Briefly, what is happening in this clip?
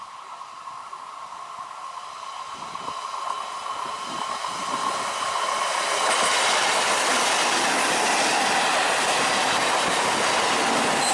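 ICF EMU electric local train passing at speed.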